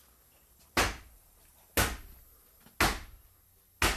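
Four loud bangs about a second apart, each fading out quickly, like heavy blows or slams on something solid.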